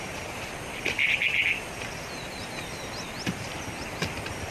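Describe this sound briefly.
Scattered sharp knocks of a hand tool striking at the base of a tree stump, about six in all, over a steady outdoor hiss. Birds call.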